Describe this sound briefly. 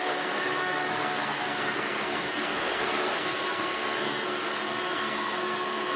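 Hoover Runabout vacuum cleaner's motor running steadily, a continuous rushing whine with a few held tones, running smoothly on its newly fitted fan.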